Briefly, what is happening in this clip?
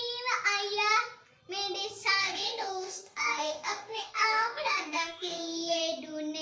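A young child singing alone in a high voice.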